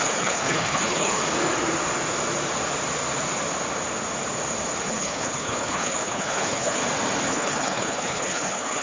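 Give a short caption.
Scania P380 truck's diesel engine labouring slowly up a long climb under a heavy low-loader load, a steady drone mixed with passing motorcycles and cars.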